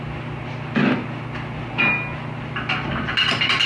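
Metal spoon knocking and clinking against a ceramic bowl of pizza sauce: one knock about a second in, a short ringing clink about two seconds in, and a quick run of clinks and scrapes near the end, over a steady low hum.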